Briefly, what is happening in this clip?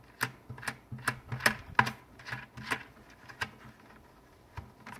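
Irregular small clicks and taps of a short metal bolt, nut and washer being fitted by hand through the rim of a plastic bucket.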